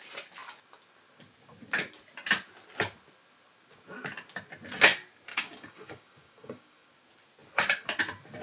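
Metal clicks and clanks of a hand-lever button badge press being loaded and its handle pulled down, a string of separate sharp knocks with the loudest a little past halfway.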